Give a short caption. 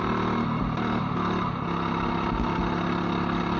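Go-kart engines running hard, their pitch rising and falling as they speed up and slow down.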